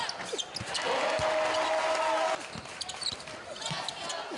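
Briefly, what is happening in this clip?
Arena basketball game sound: a ball bouncing on a hardwood court with many sharp knocks, mixed with voices from the crowd and players.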